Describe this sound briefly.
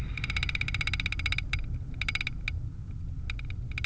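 Low rumble of wind and road noise from travel along a paved lane.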